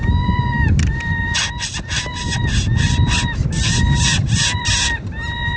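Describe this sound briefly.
Predator call sounding a repeated distress cry.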